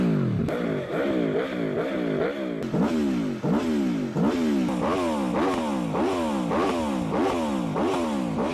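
Aprilia Tuono V4 1100's V4 engine, standing in neutral, revved in quick repeated throttle blips about twice a second, each rising sharply and falling back, through its stock Euro 5 exhaust.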